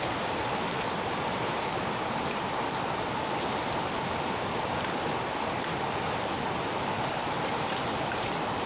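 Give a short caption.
Burning bamboo torch: a steady hiss with occasional faint crackles.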